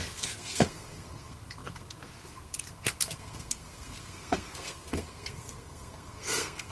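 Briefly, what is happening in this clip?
Light clicks, taps and scrapes of a small metal pick and fingers working on a breaker switch panel, irregular and spaced out.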